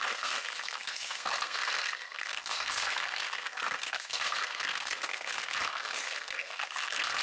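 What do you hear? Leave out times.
Snails boiling hard in coconut water in a steel wok.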